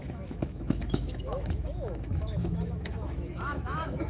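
A basketball being dribbled on a hard outdoor court, a few sharp bounces, with players' shouts and calls.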